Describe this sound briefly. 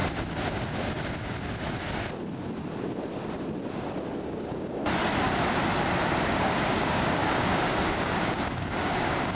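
Steady, loud rush of Niagara's Horseshoe Falls and the fast water at its brink.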